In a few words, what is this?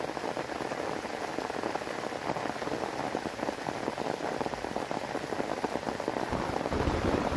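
rain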